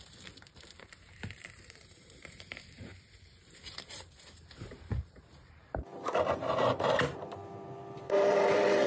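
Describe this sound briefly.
Soft scraping, tapping and rustling from handling scrub ingredients and containers.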